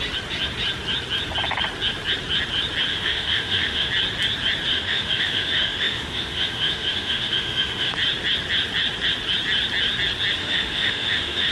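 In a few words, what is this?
frog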